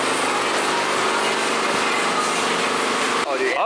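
Steady machine whir with a low, even hum, from a screen-printing conveyor dryer's blowers and belt drive running; it breaks off about three and a half seconds in.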